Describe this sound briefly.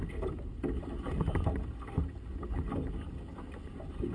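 Gusty wind buffeting the camera microphone over choppy water slapping a small boat's hull: a rough, uneven low rumble.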